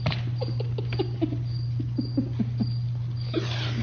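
A child's stifled giggling: a string of short, falling squeaky sounds with a few light clicks, over a steady low hum.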